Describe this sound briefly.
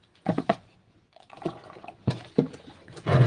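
Thick homemade liquid laundry soap being poured into a plastic jug in several uneven bursts, splashing into the mixture already inside.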